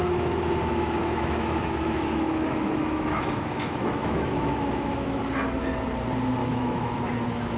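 JR 415 series electric train's MT54 traction motors whining under the running noise of the car, the tone slowly falling in pitch as the train slows toward a station stop. Steady rumble of wheels on rail with a few light clicks.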